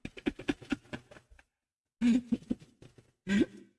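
A man coughing and clearing his throat. A quick run of short bursts comes in the first second and a half, then two louder coughs about two and three and a half seconds in.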